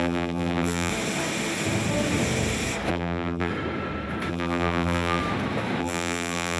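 Automotive eccentric tandem press line running with its transfer robots: a continuous dense machinery din, with two spells of loud compressed-air hiss, one about half a second in lasting two seconds and another starting near the end.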